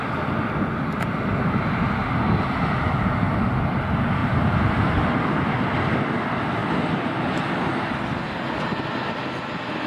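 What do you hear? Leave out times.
Claas Jaguar forage harvester working in grass silage: a steady engine drone under a loud hiss of chopped grass being blown up its spout.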